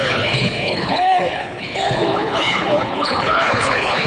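Basketball game in a gym: a ball bouncing on the hardwood court amid players' and spectators' shouting voices, with the echo of a large hall.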